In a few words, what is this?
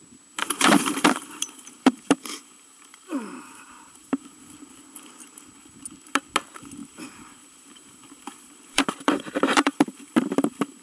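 hang glider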